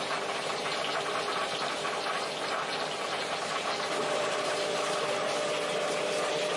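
Water circulating through a marine sump aquarium, a steady flowing and trickling noise. About halfway through, a steady pump hum joins and the sound gets a little louder.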